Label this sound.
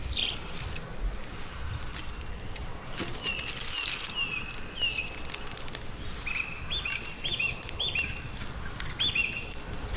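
birds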